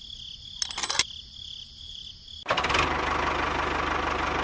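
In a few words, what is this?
small motor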